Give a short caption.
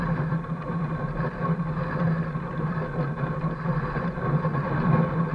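Fat bike tyre rolling over packed snow, a steady rumble and hum carried through the fork-mounted camera.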